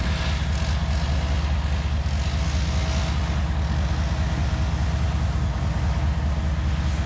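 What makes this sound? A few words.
freight train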